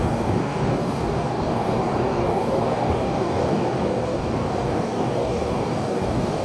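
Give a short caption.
Taiwan High Speed Rail 700T train running slowly along the station platform, a steady, even rolling and running noise from its wheels and traction equipment.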